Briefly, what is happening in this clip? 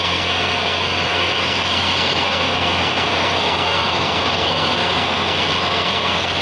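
Tow-behind wood chipper's engine running steadily at full power while the machine is jammed with a tree, so no wood is being chipped.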